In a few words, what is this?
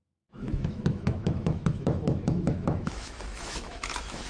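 brush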